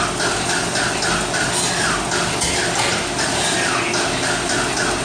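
Jacobs radial airplane engine idling, with a rhythmic metallic clatter at about four beats a second. Two sharp clacks come about three seconds in.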